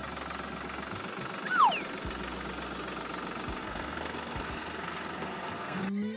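Steady engine-like running noise for a miniature toy tractor, with a short falling whistle about one and a half seconds in. Near the end it cuts to a rising, siren-like tone.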